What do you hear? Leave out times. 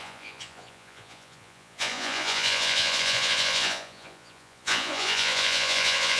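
A 1969 Camaro SS's 454 big-block V8 starting and running.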